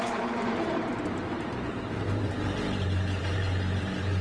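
Sports car engine revving with a sharp rise in pitch at the start, then settling into a steady low engine drone.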